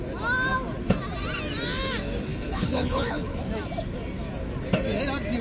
Breda, Nederlands - Kindergarden
During a very sunny week-end, a lot of children playing in the kindergarden.
30 March 2019, 16:20